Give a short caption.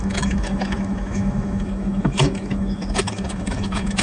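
Small clicks, taps and rattles of a hand screwdriver, screws and plastic cabinet parts being handled while a 1990 Polytron mini compo is taken apart.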